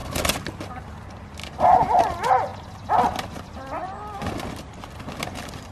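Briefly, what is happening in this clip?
Two hens fighting to settle their pecking order: wing flapping and scuffling.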